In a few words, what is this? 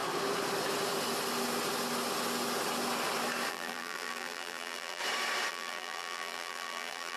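bandsaw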